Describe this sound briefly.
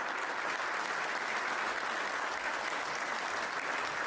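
Audience in a hall applauding.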